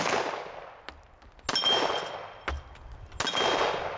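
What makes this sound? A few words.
pistol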